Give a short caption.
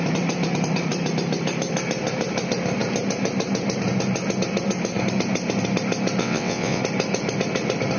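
Suzuki engine of a homemade sanedo mini tractor running steadily, with an even, fast beat.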